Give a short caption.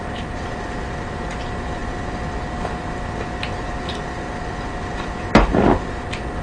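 A few sharp clicks and knocks of utensils against dishes at a meal.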